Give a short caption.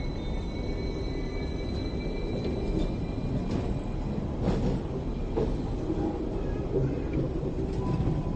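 Hong Kong double-decker electric tram running on street rails through a terminus loop: steel wheels with a faint high squeal on the curve early on and a few clicks over the track joints. Street traffic runs throughout.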